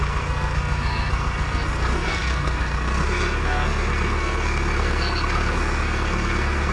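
Bulldozer's diesel engine running under load. Its low note changes about two to three seconds in, then runs steady and slightly louder.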